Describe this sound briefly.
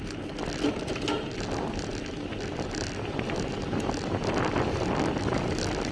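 Gravel bike tyres crunching over loose stones on a gravel climb, with the frame and parts rattling and clicking over the bumps, and some wind on the microphone.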